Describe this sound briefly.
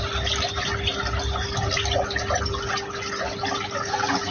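Small decorative rock fountain trickling and dripping steadily, with a steady hum underneath.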